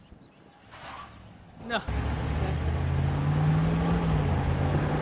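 Ram 1500 Classic pickup truck's engine accelerating as the truck pulls away, its pitch rising a little and then easing off; it starts about one and a half seconds in and cuts off suddenly near the end.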